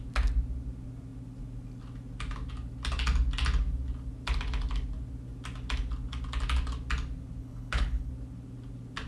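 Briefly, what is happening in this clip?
Computer keyboard typing in short, scattered bursts of keystrokes, over a faint steady low hum.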